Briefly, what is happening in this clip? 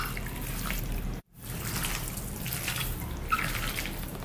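A hand squishing and turning chicken pieces in a wet marinade of corn flour, dry chilli powder and food colour in a glass bowl: soft wet squelching with a few faint clicks over a low hum.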